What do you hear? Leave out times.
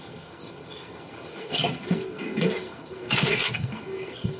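Countryside birdsong.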